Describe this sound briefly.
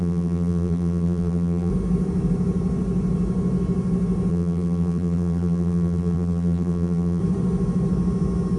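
Steady cabin drone inside a Boeing 717-200 airliner.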